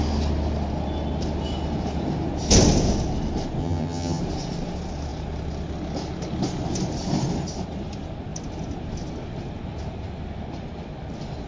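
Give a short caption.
Passenger train coaches rolling past and away over the switches.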